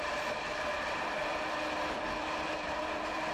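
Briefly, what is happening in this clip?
Hankai Tramway Mo 161 tram's nose-suspended traction motors and gears whining steadily while under power, the whine rising slowly in pitch, over wheel rumble and rail-joint clatter.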